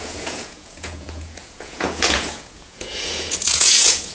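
Backpack strap and nylon fabric being handled while a small FPV quad is strapped to the outside of the bag: soft rustles and scrapes, with a longer hissing scrape about three to four seconds in.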